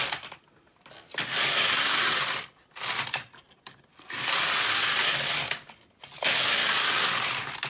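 Silver Reed LK150 mid-gauge knitting machine carriage pushed back and forth across the needle bed, knitting plain rows: four passes, each lasting about a second and a half, with short pauses between as the carriage changes direction.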